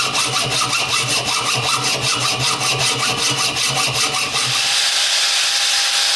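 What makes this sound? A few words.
belt grinder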